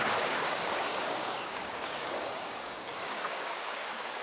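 Sea surf washing in a steady rush, a little louder in the first second and then easing off, with a faint thin high tone running above it.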